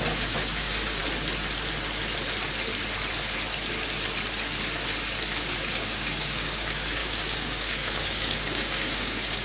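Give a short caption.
Pieces of wild mallard duck simmering and sizzling in a frying pan as their cooking water boils off: a steady bubbling hiss with fine, scattered crackles.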